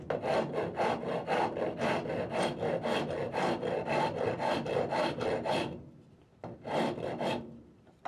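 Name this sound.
wood rasp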